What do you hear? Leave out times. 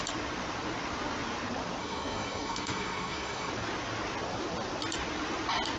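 Scattered clicks of a computer mouse, often in quick press-and-release pairs.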